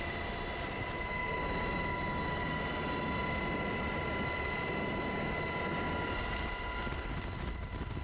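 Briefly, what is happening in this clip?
UH-60 Black Hawk helicopter in flight, heard from inside its open-door cabin: steady, loud rotor and engine noise with a high, constant whine running through it.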